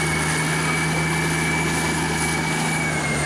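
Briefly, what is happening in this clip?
Caterpillar D10T bulldozer and a wheel-tractor scraper, their heavy diesel engines working under load as the dozer push-loads the scraper.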